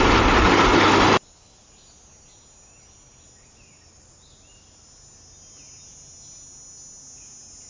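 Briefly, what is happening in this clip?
A bird singing two cascades of notes that fall in pitch, over a steady rushing outdoor noise that starts and stops abruptly.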